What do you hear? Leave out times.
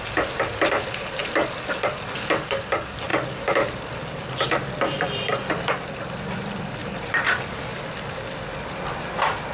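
Okra and prawn curry sizzling steadily in a nonstick frying pan with freshly poured tamarind juice.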